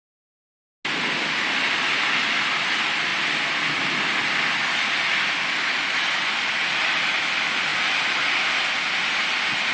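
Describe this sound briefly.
Heavy thunderstorm downpour.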